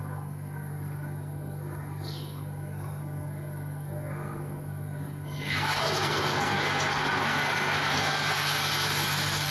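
A dahi vada of ground urad dal batter is dropped into hot oil in a kadai and starts sizzling loudly and steadily about five and a half seconds in as it deep-fries. Before that there is only a faint steady hum.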